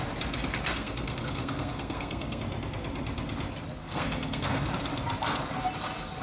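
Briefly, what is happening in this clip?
Diesel engines of an excavator and a backhoe loader running steadily while they demolish a concrete building, with repeated sharp crashes and knocks of breaking concrete and metal.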